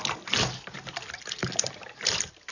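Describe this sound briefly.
Hands squishing and kneading slime in a plastic tub.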